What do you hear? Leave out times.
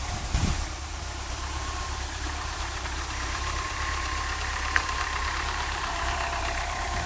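Tractor diesel engine running steadily while pulling a cultivator through the soil, with a steady low rumble.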